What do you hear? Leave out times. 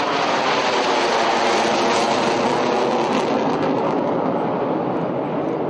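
General Dynamics F-111's twin TF30 afterburning turbofans running loud on a close, low display pass, a dense jet rush whose pitch slides steadily downward as the aircraft goes by and pulls away.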